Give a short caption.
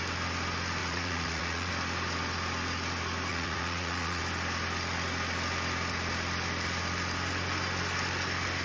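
Small tractor's engine running steadily with a strong low hum, driving a belt-and-pulley mower that cuts strawberry plants between the rows.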